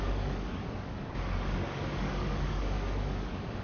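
Steady low rumble of road-vehicle noise, with a slight shift in its higher hiss just over a second in.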